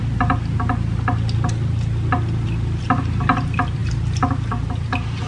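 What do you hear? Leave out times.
A whisk beating a wet mixture in a ceramic mixing bowl.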